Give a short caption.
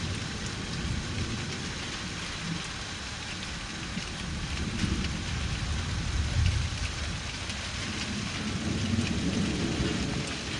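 Steady rainfall hissing, with distant thunder rolling and rumbling low several times.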